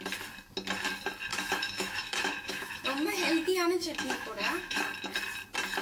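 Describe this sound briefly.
Peanuts rattling and scraping in a nonstick frying pan as a spatula stirs them during dry-roasting, a busy run of quick clicks and scrapes.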